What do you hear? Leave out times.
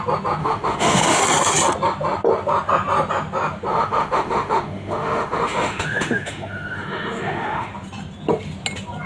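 Wet handling of a metal hoe head in a shallow metal tray of water: sloshing and scrubbing, with a few sharp knocks of the metal against the tray and the wooden block, and clucking in the background.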